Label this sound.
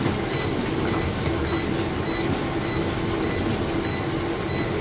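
conveyor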